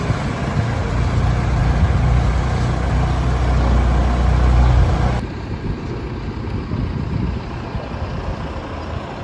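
Low rumble of a motor vehicle engine in the street, louder for the first half and dropping off sharply about five seconds in.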